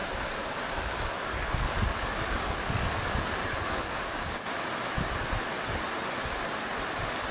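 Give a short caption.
Heavy rain pouring onto a street, a steady rushing hiss, with irregular low rumbles now and then.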